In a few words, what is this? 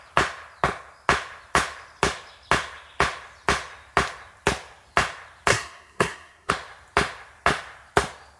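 wood chopping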